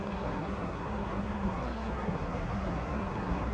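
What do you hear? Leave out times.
Steady rushing outdoor noise of wind and water, with a low steady hum underneath.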